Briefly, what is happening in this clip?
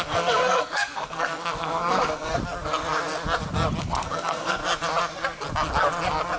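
A flock of Canada geese honking, many calls overlapping without a break. The geese are acting as though mating season has begun.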